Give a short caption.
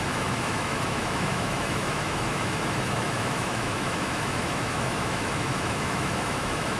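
Steady road noise heard inside a moving car's cabin: the engine running and tyres rolling over a snow-covered road.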